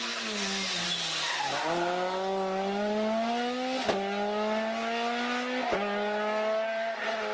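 Rally car engine at full throttle. The note falls as it slows into a bend, then climbs through the gears, with a sharp crack at each upshift about 2, 4½ and 5.5 seconds in. It fades near the end as the car pulls away.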